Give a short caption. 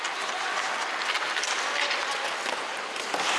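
Ice hockey practice on an indoor rink: skate blades scraping the ice in a steady hiss, with irregular sharp clacks of sticks and pucks.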